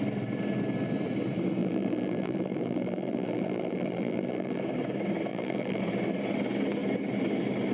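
Steady drone of a helicopter's engine and rotor, an even low hum with a constant tone and no let-up.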